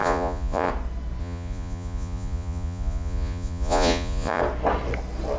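Small hand-handling sounds while a nail is prepped: a few short soft scrapes and taps, two near the start and a group about three and a half to four and a half seconds in, over a steady low hum.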